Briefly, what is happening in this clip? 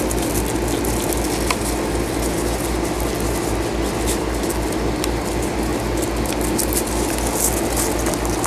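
Small dogs padding and scuffling over gravel and gnawing chew bones: scattered light clicks and scuffs over a steady low hum.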